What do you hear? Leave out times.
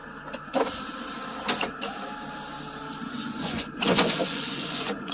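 Steady mechanical hum of the 2012 Kia Bongo truck idling, heard from inside its cab, with scattered clicks and a few short rustles of handling.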